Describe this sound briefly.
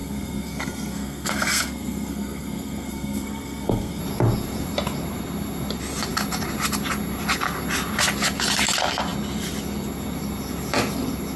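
Cardboard box tray and the paper-wrapped earbud charging case being handled: scattered light taps, scrapes and rustles, about a dozen spread out, over a faint steady low hum.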